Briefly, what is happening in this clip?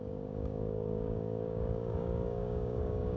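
Motorcycle engine pulling away under acceleration, its note rising slowly and getting louder.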